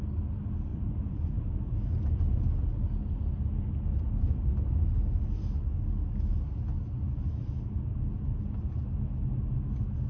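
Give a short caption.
A car being driven on a snowy winter road: the steady low rumble of its engine and tyres.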